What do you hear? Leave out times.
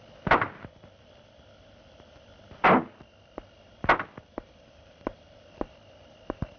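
A scatter of sharp knocks and clicks at uneven spacing, the loudest with a brief ring, over a faint steady background.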